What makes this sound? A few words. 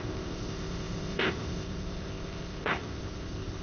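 martial arts moves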